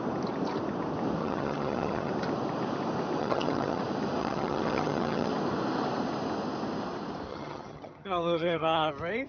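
Steady rushing of breaking surf, fading out near the eight-second mark. Then a man's voice holds one drawn-out, wavering call for about a second.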